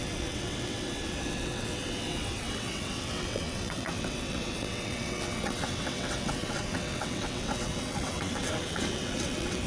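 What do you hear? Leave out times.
A long T30 Torx driver undoing a radiator's mounting screws: small scattered clicks and taps over a steady buzzing hum.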